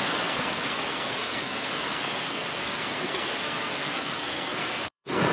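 Mountain stream rushing over rocks and a small waterfall: a steady, even hiss of running water. It cuts out for an instant about five seconds in and comes back a little louder.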